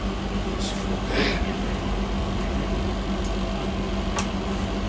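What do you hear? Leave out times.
Steady fan-like hum with a constant low droning tone, and a few faint clicks and taps from small parts being handled on the bench.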